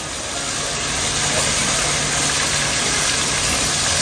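Fountain jets spraying and splashing into a pool, a steady rush of water that fades up over the first second, with a steady low hum underneath.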